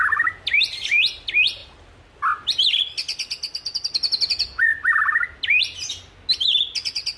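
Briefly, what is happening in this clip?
Caged white-rumped shama (murai batu) singing without pause.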